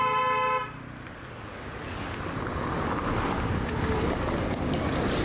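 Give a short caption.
Road traffic on a hill road.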